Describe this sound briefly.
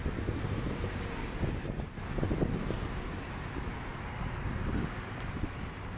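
Road and wind noise heard from a moving car on a highway: a steady, uneven low rumble with a faint hiss.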